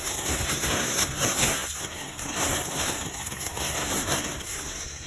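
Thin plastic bag crinkling and rustling as a paperback picture book is slid out of it, an irregular crackle throughout.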